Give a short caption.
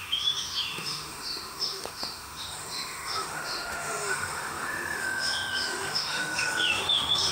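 Honeybee foragers flying in and out of a log hive's entrance, a faint steady buzzing hum.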